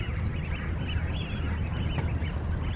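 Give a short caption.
Many birds calling at once, a dense chorus of short, overlapping calls that runs on without a break and thickens again in the latter part.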